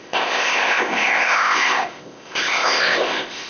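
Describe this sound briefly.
Lie-Nielsen No. 7 jointer plane taking three long cutting strokes along the edge of a padauk board, each stroke a hiss of the iron lifting a shaving, with short pauses between. Padauk is difficult to plane, and the cut is tearing out.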